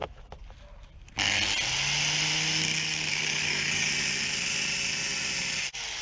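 Makita 115 mm (4½-inch) angle grinder with a cutting disc switching on about one and a half seconds in and spinning up, then cutting into a steel narrowboat rubbing strake with a loud, steady, high-pitched noise. Near the end it is switched off and winds down.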